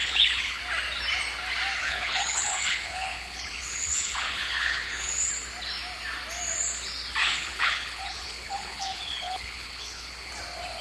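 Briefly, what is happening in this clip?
Several birds calling and chirping together.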